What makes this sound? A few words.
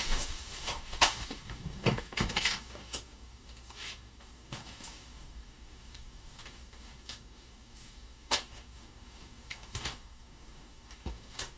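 knocking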